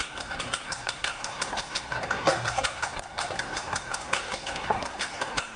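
A fork beating raw eggs in a stainless steel bowl, its tines clicking against the metal in a fast, even rhythm of several strokes a second.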